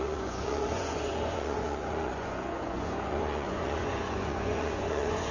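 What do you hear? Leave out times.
An engine running steadily.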